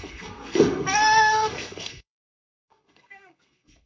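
A domestic cat meows loudly once, a drawn-out meow starting about a second in. The sound cuts off abruptly a little after two seconds.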